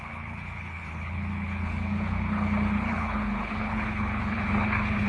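Toyota Tacoma pickup's engine running as the truck drives up at low speed, with a steady low tone that grows louder over the first few seconds as it approaches.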